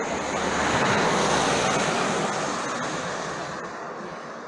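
A vehicle passing by on the street: tyre and engine noise that swells, peaks about a second in, and fades away.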